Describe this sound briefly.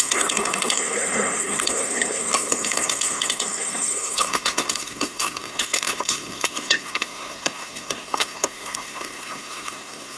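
Bamboo poles and sticks being handled, giving scattered dry knocks, clicks and rustles among dead leaves.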